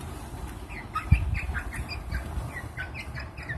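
Hens giving a quick string of soft, high chirping calls while pecking feed from a bowl. One low thump comes about a second in.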